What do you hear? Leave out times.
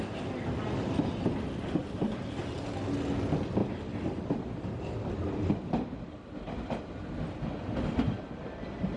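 Hanshin 5001-series electric commuter train running past along the platform.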